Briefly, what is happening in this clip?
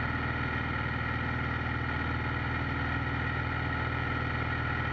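Piper PA-12 Super Cruiser's engine and propeller running steadily in cruising flight, heard inside the cabin.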